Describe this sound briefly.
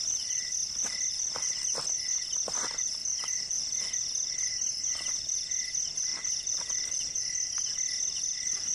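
A steady chorus of night insects.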